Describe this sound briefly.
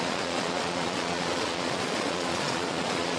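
International Baler TR12-T100 two-ram baler running while baling corrugated cardboard.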